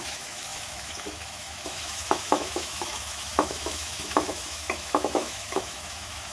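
Chopped onion, garlic and ginger sizzling in a little oil in a metal kadai. From about two seconds in, a wooden spatula stirs them, scraping against the pan in short strokes.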